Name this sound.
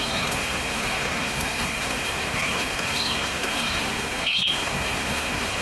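bulbul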